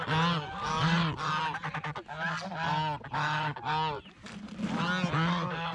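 A flock of domestic geese honking over and over, many short calls overlapping with no break, as they crowd in clamouring for food.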